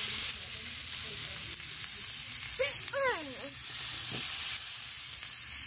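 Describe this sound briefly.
Masala-coated fish pieces sizzling steadily as they shallow-fry in oil on a flat griddle pan (tawa).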